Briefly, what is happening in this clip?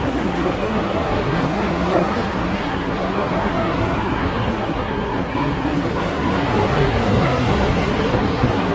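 Ocean surf breaking on a rocky shore: a continuous wash of waves that swells and eases as the breakers come in.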